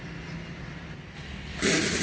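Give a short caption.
A vehicle engine running steadily.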